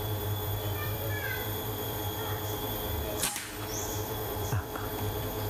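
A single shot from a Bocap FX Crown PCP air rifle: one sharp crack about three seconds in, over a steady low hum.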